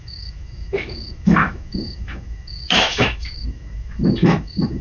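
Cricket chirping in short high chirps, several a second, with a few knocks and clatters of bowls and utensils being handled, the loudest about three seconds in.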